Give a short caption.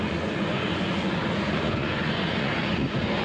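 Twin GE CF34-10E turbofan engines of an Embraer 190 jet running as it taxis and turns onto the runway.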